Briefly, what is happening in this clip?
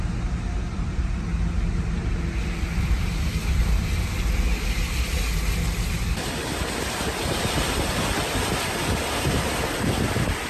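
Cars driving through floodwater: a steady noise of tyres and water with a low rumble early on, and wind buffeting the microphone in the later part.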